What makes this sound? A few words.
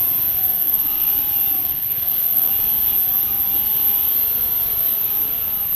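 chainsaw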